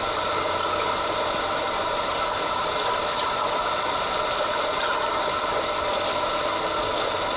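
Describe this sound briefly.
Steady hiss of an underwater camera recording in a pond, with a faint steady hum and a few soft ticks.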